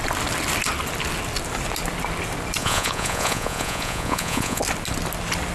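Close mouth sounds of eating roast chicken by hand: chewing, biting and lip-smacking, heard as scattered sharp smacks and clicks a second or so apart.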